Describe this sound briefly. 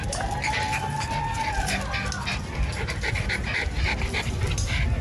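A Miniature Schnauzer puppy gnawing on a hard rubber chew bone: a run of small clicks and scrapes from teeth on the toy.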